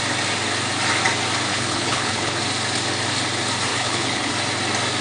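Marinated chicken pieces sizzling in hot oil in a pan, a steady frying hiss over a low steady hum, with a few faint clinks of a spoon as pieces are lifted out.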